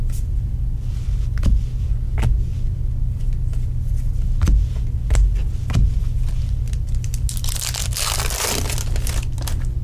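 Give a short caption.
Trading-card pack wrappers being torn open and crinkled, with scattered light clicks of cards being handled and shuffled.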